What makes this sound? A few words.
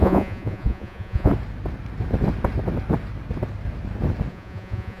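threshing machine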